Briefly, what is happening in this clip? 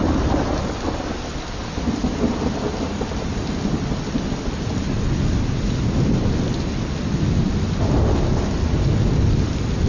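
Thunder rolling over a steady hiss of rain.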